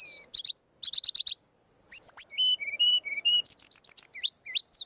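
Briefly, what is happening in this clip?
Brown-chested jungle flycatcher (sikatan rimba dada coklat) singing: clusters of quick, high chirps and whistled notes, repeated again and again with short pauses between.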